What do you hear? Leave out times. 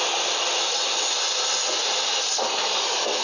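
Homemade bone-cutting machine built on a 2000-watt Maktec cut-off saw, running at full speed with its 7-inch, 100-tooth blade sawing through beef bone and meat as pieces are fed in. A loud, steady noise.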